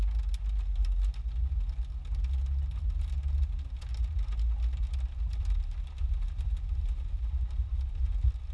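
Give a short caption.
Jeep engine running at low speed on an off-road trail, heard from inside the cab: a steady low rumble with the engine note rising and falling a few times, and a few light knocks.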